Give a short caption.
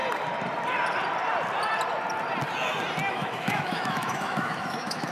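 Basketball game sounds: a ball bouncing on a hardwood court, sneakers squeaking at moments, and players and spectators calling out throughout.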